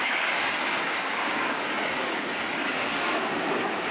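Aircraft engine noise from a plane flying past: a loud, steady rushing roar.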